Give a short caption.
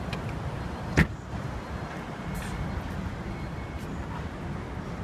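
A car being handled.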